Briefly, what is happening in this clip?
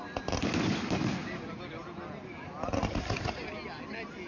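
Fireworks cake firing fan-shaped volleys of comets.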